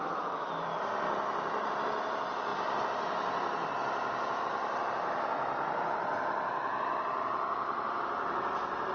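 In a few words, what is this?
RC truck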